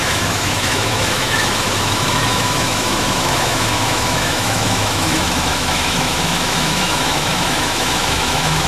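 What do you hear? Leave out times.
Proton Waja's four-cylinder Mitsubishi petrol engine idling steadily, freshly top-overhauled with new piston rings.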